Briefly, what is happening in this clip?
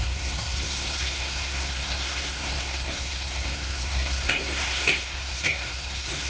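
Shell-on shrimp sizzling in hot oil in a wok, with a spatula scraping and knocking against the pan as they are stirred.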